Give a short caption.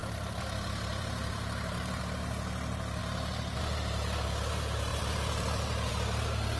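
Sonalika DI 47 RX tractor's diesel engine running steadily under load while it drives a Shaktiman rotavator tilling paddy stubble.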